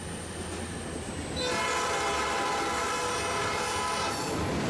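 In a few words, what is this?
freight train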